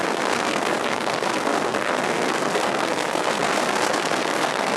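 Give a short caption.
Steady rush of wind on the microphone, held out of the window of a moving High Speed Train, over the train's running noise.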